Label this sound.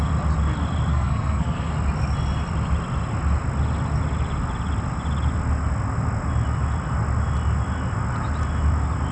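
ambient noise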